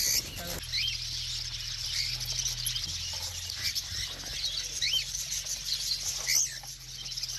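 A brief burst of wing flapping as cage birds scatter, then a flock of budgerigars and cockatiels chattering, with a steady high twitter and short rising chirps every second or so.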